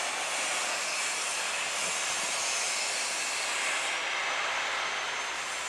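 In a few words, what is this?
jet engine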